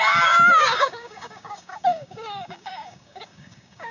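A child's loud, high-pitched wordless yell or scream lasting about a second, followed by a few short, fainter vocal sounds.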